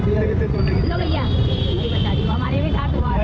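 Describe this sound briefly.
Street traffic: a vehicle engine runs close by with a steady low rumble, under faint voices.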